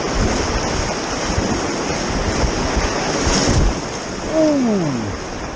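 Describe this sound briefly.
River rapids rushing steadily, close up, as a whitewater kayak runs them.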